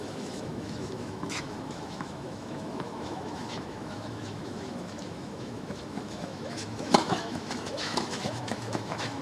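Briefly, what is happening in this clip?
Open-air tennis court between points, over a steady background noise.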